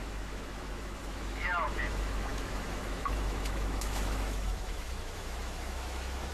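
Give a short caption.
A fishing boat's engine running steadily on deck.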